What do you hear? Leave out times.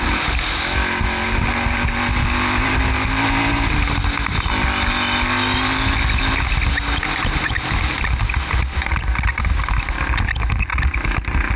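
Sport ATV engine running under way, its pitch rising in several long runs as it accelerates, over a steady rush of wind and road noise on the camera's microphone.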